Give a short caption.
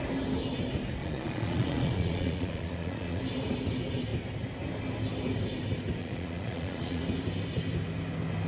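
SBB Re 460 electric locomotive and a long rake of double-deck passenger coaches running past on the rails, a steady rumble of wheels on track with a low hum.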